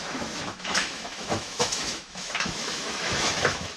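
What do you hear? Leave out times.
Irregular scuffs, scrapes and rustles of cavers moving over rock rubble.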